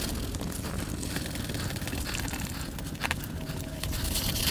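Near-quiet room tone with a low steady hum and faint rustling and handling noise, with one light click a little past three seconds in.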